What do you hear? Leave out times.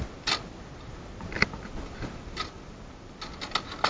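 Steel sidesword blades clashing in sparring.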